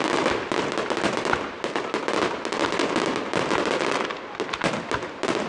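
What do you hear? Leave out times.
Aerial fireworks display.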